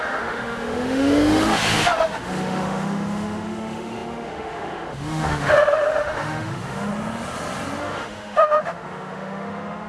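Jeep Gladiator's 3.6-litre V6, with a manual gearbox, pulling at full throttle on a 0-60 mph run. The engine note climbs, breaks off at gear shifts about two, five and a half and eight and a half seconds in, then climbs again.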